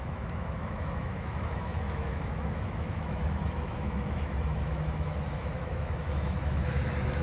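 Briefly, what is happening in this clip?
An engine running steadily nearby, a low even drone that holds unchanged throughout.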